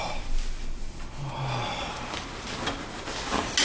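Soft rustling of clothing and breathing as a knit hat is pulled on and a coat is taken out of a closet, with one sharp clack of a clothes hanger near the end.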